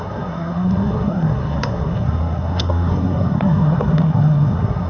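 A vehicle engine running, rising in pitch about a second in and then holding steady as it gets slightly louder, with a few faint clicks over it.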